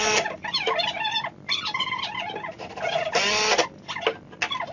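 Cordless driver running screws through a lathe faceplate into a wood blank, in two short bursts about three seconds apart, its motor whine rising and falling each time. Faint squeaks between the bursts.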